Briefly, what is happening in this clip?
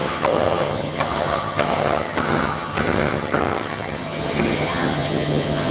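Heavy meat cleaver chopping through mutton ribs on a round wooden chopping block.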